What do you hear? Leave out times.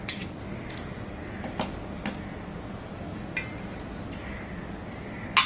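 Stainless-steel dishes clinking: a few light knocks.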